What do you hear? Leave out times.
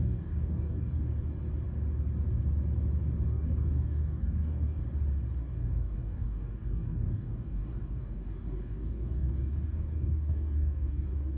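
Steady low rumble of a car's engine and tyres on the road, heard from inside the cabin, easing a little a few times.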